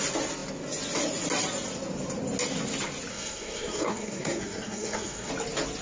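Stainless steel plates and bowls clanking against each other in irregular knocks as they are shifted around at a kitchen sink, with a tap running underneath.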